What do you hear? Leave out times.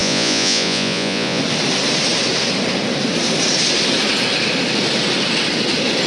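Intermodal freight train of container and swap-body wagons passing: steady noise of wheels on rail.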